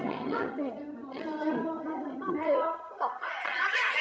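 Indistinct chatter of several children's voices overlapping in a classroom, with no clear words.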